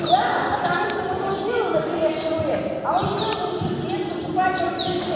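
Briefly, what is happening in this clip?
Small birds chirping.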